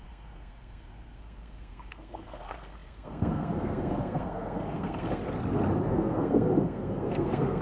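Kayak being paddled and turned in shallow water: water splashing and rumbling against the hull. It comes in suddenly about three seconds in, after a quiet start with a few light knocks.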